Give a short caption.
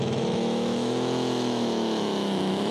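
Turbocharged diesel pulling tractors under full throttle.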